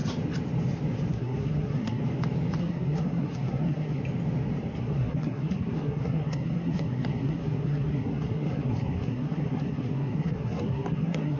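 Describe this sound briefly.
Mini ink blending tool's foam pad dabbed and rubbed over a card, making soft scuffs and small irregular taps, over a steady low hum.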